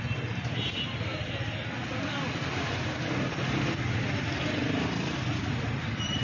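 Steady street traffic noise from cars and motorcycles running close by, mixed with the voices of people on the street.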